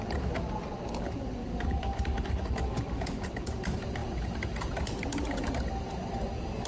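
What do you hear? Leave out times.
Typing on a computer keyboard.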